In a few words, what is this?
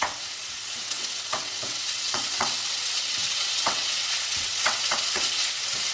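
frying food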